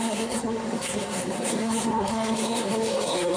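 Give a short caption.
Toothbrush scrubbing the bark of a bonsai trunk with cream soap: quick back-and-forth bristle strokes rubbing on the bark to clean off moss.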